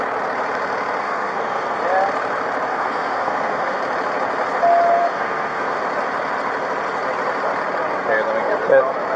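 Steady hum of idling vehicles and road traffic, with a short single-tone beep a little past halfway.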